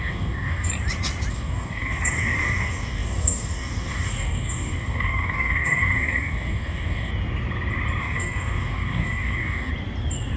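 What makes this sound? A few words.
frog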